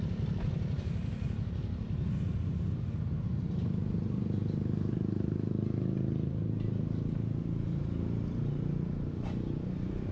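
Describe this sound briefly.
City street traffic: motorcycle and car engines running past, with a steady low rumble throughout.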